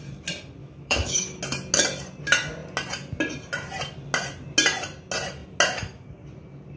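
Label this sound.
spoon and pot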